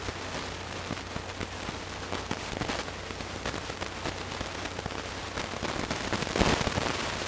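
Crackling static hiss over a steady low hum, with a louder rush of noise about six and a half seconds in.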